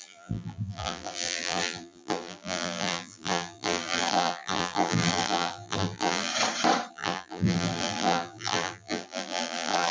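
Steel scissor blade drawn back and forth through the slot of a BAUM ZINDECH ZRT-400 manual knife-and-scissor sharpener: a long run of irregular scraping strokes and clicks of metal on the sharpener, with one sharp knock near the end.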